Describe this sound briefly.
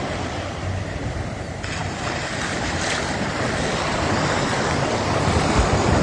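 Small Gulf waves lapping and washing up the flat sand of the beach.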